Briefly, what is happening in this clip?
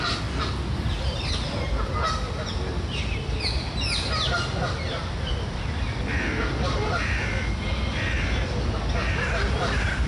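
Canada geese calling with repeated short honks over small birds chirping, and a low rumble of wind or handling noise beneath.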